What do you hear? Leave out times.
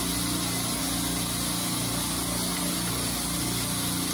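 Steady drone of running machinery: a low hum with several steady tones over a haze of noise.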